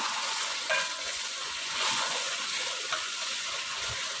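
Chilli sambal frying in a wok over a gas flame with a steady sizzle while a wooden spatula stirs it, with a sharp click of the spatula against the pan about a second in and a lighter one about three seconds in.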